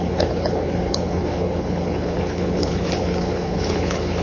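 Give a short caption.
A child eating hard sour candies: faint scattered mouth clicks and chewing sounds over a steady low hum.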